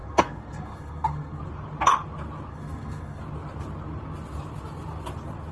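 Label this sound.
household objects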